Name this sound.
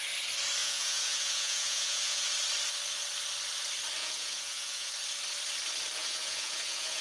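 angle grinder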